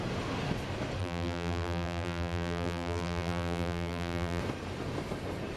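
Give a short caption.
A train of empty CSX coal hopper cars rolling past, with a steady rumble of steel wheels on the rails.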